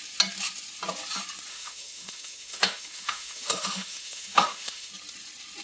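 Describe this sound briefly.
Chicken feet frying with garlic in a stainless steel pan, a steady sizzle, while a metal spoon stirs them, clinking and scraping sharply against the pan several times.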